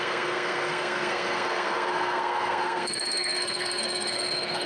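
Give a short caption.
A milling machine running with a 3/4-inch end mill plunging into a metal plate to bore out a drilled hole: a steady cutting noise over the motor's hum.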